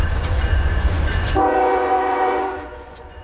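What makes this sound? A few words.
train horn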